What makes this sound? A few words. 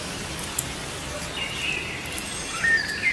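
birds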